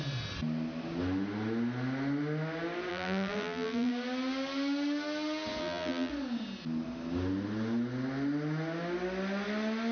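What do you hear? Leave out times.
Triumph Street Triple's three-cylinder engine on a dynamometer run.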